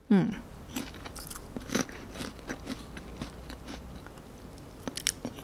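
Close-up chewing and crunching of a mouthful of ice cream with crunchy bits, with scattered crisp crunches that bunch together about five seconds in. A short hummed 'mm' of the voice comes just after the start.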